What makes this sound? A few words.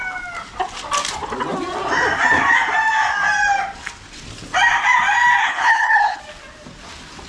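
rooster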